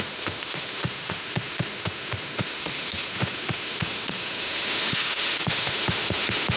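A broad metal chopping blade striking into dry sandy soil over and over, about three strikes a second, with a brief rush of scraped, loosened soil about two-thirds of the way through before the chopping goes on.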